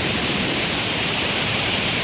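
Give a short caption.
Heavy thunderstorm rain pouring steadily on pavement and a car, with low rumbles of thunder swelling several times.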